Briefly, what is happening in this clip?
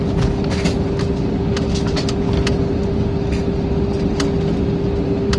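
Cabin noise of an Airbus A320-family airliner rolling along the runway after touchdown: a steady rumble from the engines and landing gear with a constant hum running through it, scattered light clicks and rattles, easing slightly as the plane slows.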